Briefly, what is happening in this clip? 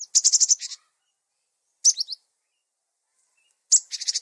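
Cinereous tit (gelatik batu) singing.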